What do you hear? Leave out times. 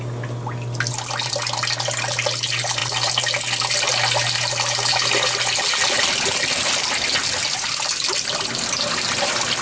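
Water running and splashing inside a Panasonic 16 kg top-loading washing machine's tub.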